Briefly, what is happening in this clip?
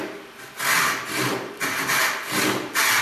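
A brass-backed Lie-Nielsen tenon saw rip-cutting a tenon cheek, stroke after stroke.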